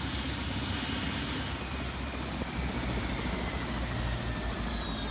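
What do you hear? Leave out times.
Schweizer 333 helicopter's turbine engine whining steadily at idle during cool-down.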